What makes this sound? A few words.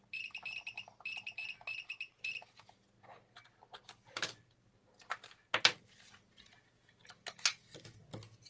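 IR detector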